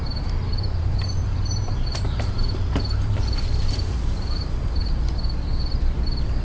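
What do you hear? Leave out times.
Crickets chirping in a steady, evenly pulsed rhythm over a low, steady rumble.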